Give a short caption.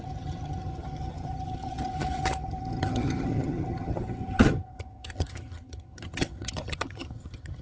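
Car interior.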